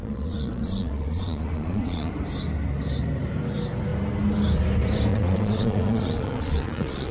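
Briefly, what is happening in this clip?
Outdoor ambience.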